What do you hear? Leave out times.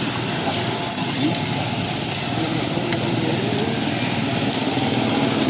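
Steady outdoor ambience among the trees.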